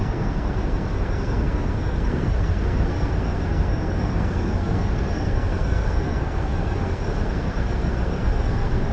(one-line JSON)
{"title": "Hafen, Braunschweig, Deutschland - 2 Minuten Hafen/Kanal", "date": "2013-04-15 16:00:00", "description": "Braunschweiger Hafen, Mittellandkanal, Projekt: TiG - Theater im Glashaus: \"über Land und Mehr - Berichte von einer Expedition zu den Grenzen des Bekannten\". TiG - Theater im Glashaus macht sich 2013 auf zu Expeditionen in die Stadt, um das Fremde im Bekannten und das Bekannte im Fremden zu entdecken. TiG, seit 2001 Theater der Lebenshilfe Braunschweig, ist eine Gruppe von Künstlerinnen und Künstlern mit unterschiedlichen Kompetenzen, die professionell erarbeitete Theaterstücke, Performances, Musik und Videofilme entwickelt.", "latitude": "52.32", "longitude": "10.48", "altitude": "65", "timezone": "Europe/Berlin"}